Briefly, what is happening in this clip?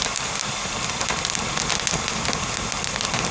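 A young fire of dry spruce twigs and kindling crackling as it catches, with many sharp, irregular snaps and pops.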